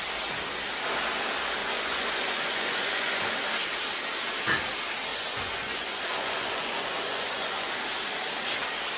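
Hand-held hair dryer blowing at a steady loud rush, drying wet curly hair stretched over a round brush during a straightening blow-dry. It cuts off abruptly near the end, with one short knock about halfway through.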